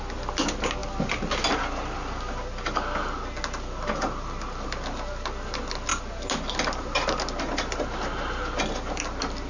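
Small, irregular clicks and rustles of plastic wire-harness connectors and their wires being handled and plugged into a washing machine's control board.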